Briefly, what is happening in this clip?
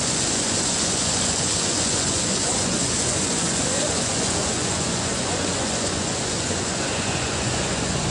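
Steady hiss of wet snow and sleet falling, with a couple of faint knocks.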